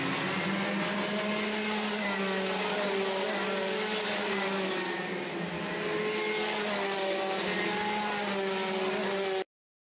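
Several Sodi rental karts' two-stroke Rotax Max engines running at racing revs as the karts pass, their notes overlapping and rising and falling in pitch. The sound cuts out abruptly near the end.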